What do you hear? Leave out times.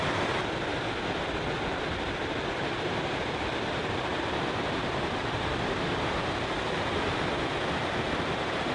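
Ocean surf breaking: a steady, loud rush of crashing waves and whitewater.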